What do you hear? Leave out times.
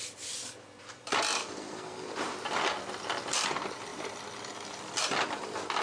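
Bakery dough sheeter running with a steady motor hum as laminated dough passes through its rollers, under frequent sharp clacks and knocks.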